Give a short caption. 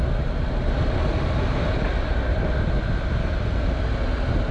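Honda NC700X parallel-twin engine running steadily as the motorcycle rides along, with heavy low wind rumble on the onboard camera microphone and a few brief swells of hiss.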